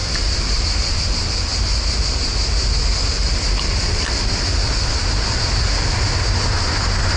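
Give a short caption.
Steady, high-pitched chorus of insects, likely crickets, over a low rumble.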